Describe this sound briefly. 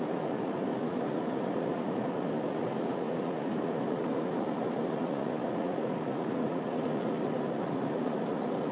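Steady, unbroken cabin noise inside an Airbus A320 climbing out after takeoff: the jet engines and the air rushing past the fuselage blend into an even low rumble.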